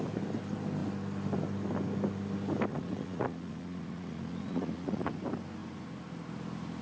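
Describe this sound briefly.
A tuk tuk's engine running while it drives through traffic, heard from the open passenger seat, its note rising and falling with engine speed. Short knocks and rattles come through often, with wind buffeting the microphone.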